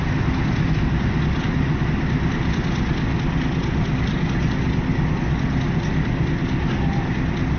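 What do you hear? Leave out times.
GRU 20 diesel-electric locomotive's horn sounding: a long blast, a couple of short ones.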